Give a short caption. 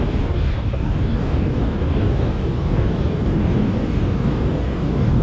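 Steady, loud rush of slipstream air over a Schweizer 1-23 glider in flight, buffeting the microphone. There is no engine, only the airflow.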